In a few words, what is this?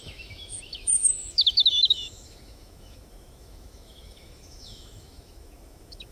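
lovebird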